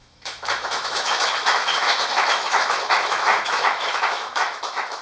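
A small audience applauding, starting about half a second in and fading near the end.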